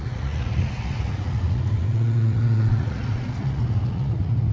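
Ford F-150 pickup truck's engine running at a steady speed, an even drone. It cuts off suddenly near the end.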